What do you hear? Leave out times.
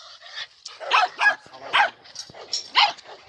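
Dogs barking.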